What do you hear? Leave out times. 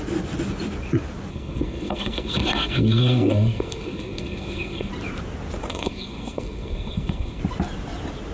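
Kitchen knife cutting tomatoes on a wooden board: irregular slicing cuts and taps of the blade against the board, with a faint steady buzz behind them.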